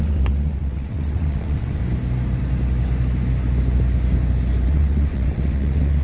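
Engine of a small passenger ferry boat running steadily while under way: a low, even drone.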